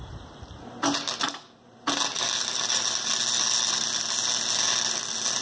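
Arc welding on steel angle iron: a short crackling burst about half a second in, then after a brief break a steady crackling hiss as a longer weld bead is run.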